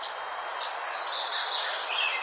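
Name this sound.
birds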